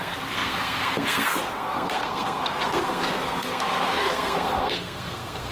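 Cloth rag rubbing over a concrete countertop, wiping off excess beeswax, a steady scrubbing hiss with small clicks that eases a little about five seconds in.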